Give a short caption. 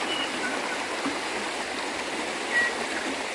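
Steady rush of a river or stream flowing.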